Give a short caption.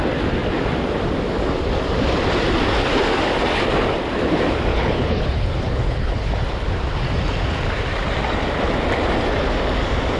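Ocean surf breaking and washing over jetty rocks in a steady rush, with wind buffeting the microphone.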